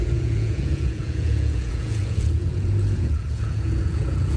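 Wind buffeting the phone's microphone in a loud low rumble, with a brief rustle of plastic sheeting about two seconds in.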